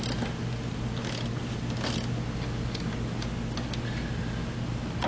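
Ratchet wrench loosening the nut on a fuse-box power stud: a few scattered sharp clicks and small ticks of tool on metal, over a steady low hum.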